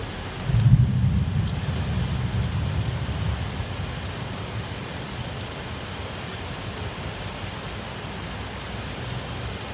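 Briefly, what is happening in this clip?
Heavy rain falling steadily, with close drops ticking and splashing on a ledge.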